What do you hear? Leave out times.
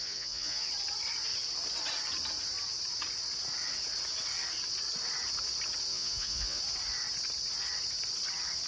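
Chicken pieces deep-frying in a wok of hot oil.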